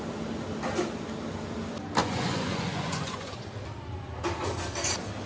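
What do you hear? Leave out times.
Steady hum of commercial kitchen equipment, with a few sharp clicks and knocks from handling pans and tools.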